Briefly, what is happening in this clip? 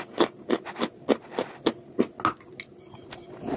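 Close-up crunching and chewing of a brittle white chalk-clay lump coated in creamy paste.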